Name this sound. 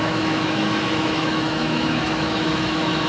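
motor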